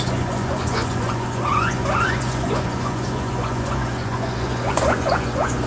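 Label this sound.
guinea pig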